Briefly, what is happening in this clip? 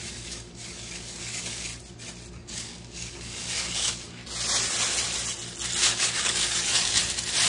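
A hand covered in a plastic bag squishes and kneads raw ground meat mixed with herbs, spices and an egg in a plastic bowl, the plastic crinkling as it works.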